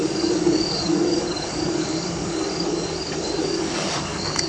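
Insects chirping in a steady, evenly repeating rhythm, with a few faint clicks about four seconds in.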